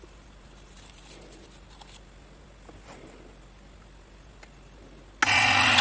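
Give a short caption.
Manual label-gluing machine working a paper label through its glue roller: faint handling clicks.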